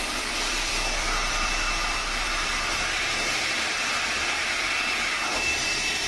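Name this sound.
leaf blower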